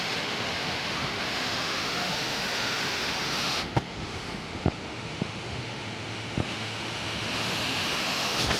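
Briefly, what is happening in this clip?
Waterfall rushing steadily.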